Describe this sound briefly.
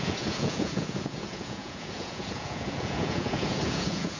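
Long freight train of empty steel-carrying bogie wagons rolling past close by, the wheels clattering over the rail joints.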